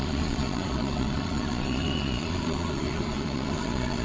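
Steady low drone of a fishing boat's engine running.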